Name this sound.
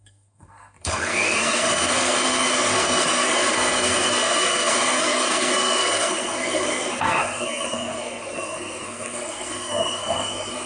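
hand mixer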